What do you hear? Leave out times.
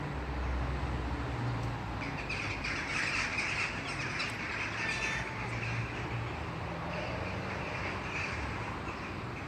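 Garden birds chirping in a dense chorus, with a few separate short calls standing out.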